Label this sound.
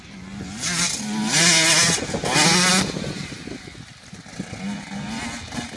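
dirt bike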